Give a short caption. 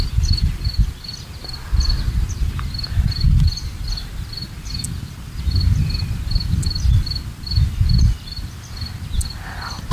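Outdoor ambience under a gathering storm.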